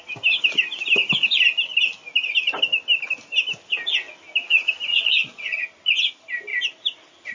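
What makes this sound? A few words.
bird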